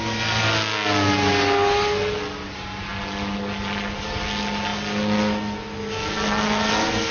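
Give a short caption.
Electric MSH Protos 380 RC helicopter flying at high headspeed: a rotor whine and blade buzz that keeps sliding up and down in pitch as it passes back and forth.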